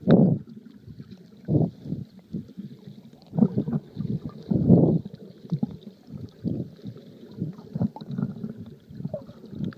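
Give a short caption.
Muffled underwater water noise picked up through an iPhone's waterproof case.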